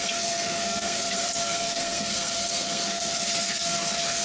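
Flood coolant spraying and splashing inside a CNC milling machine's enclosure, a steady watery hiss that grows a little louder near the end, with a steady tone running under it.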